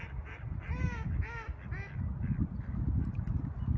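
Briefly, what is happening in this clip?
Waterfowl calling.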